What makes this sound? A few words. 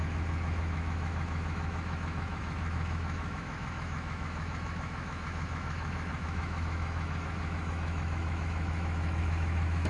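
truck engine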